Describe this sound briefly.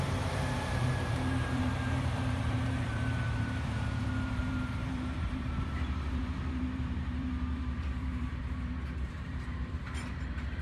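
Canadian Pacific diesel-electric locomotive passing close, its engine throbbing steadily over the rumble and clatter of loaded grain hopper cars on the rails.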